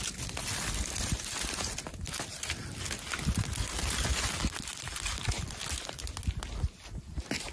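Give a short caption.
Pile of dry brushwood burning.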